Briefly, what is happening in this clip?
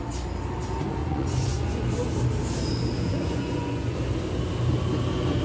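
NJ Transit electric commuter train passing close along the platform.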